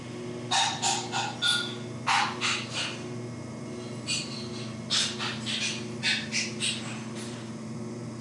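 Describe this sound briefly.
Electric pottery wheel motor humming steadily as it spins. During a pull.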